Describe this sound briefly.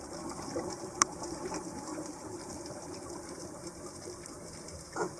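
Scuba diver's breathing heard underwater.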